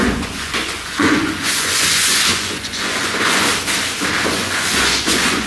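Rustling and scuffing of clothing and bodies as two men grapple in an arm-lock hold, with a sharp knock about a second in.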